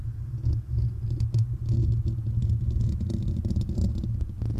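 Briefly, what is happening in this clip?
Fingertips and nails scratching and rubbing on the metal mesh grille of a Blue Yeti microphone, heard up close as a continuous low rumble that swells and fades, with scattered sharper clicks.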